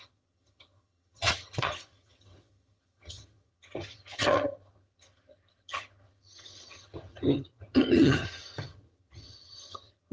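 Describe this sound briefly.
Aluminium foil pans and smoker racks being handled.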